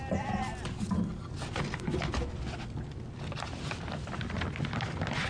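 A faint bleat about half a second in, followed by soft clicks and rustles of a wooden-handled parchment scroll being handled and unrolled.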